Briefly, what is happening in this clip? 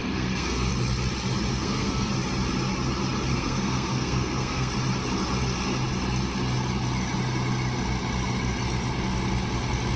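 Several tractor diesel engines running hard together as a chain of Swaraj and Mahindra tractors pulls a stuck, loaded trolley through wet sand.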